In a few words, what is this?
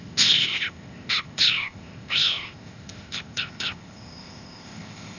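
animal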